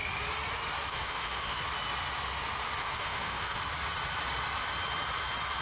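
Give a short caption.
Power drill spinning a hard plastic threaded part on a bolt while a strip of coarse sandpaper is held against the threads to grind them down.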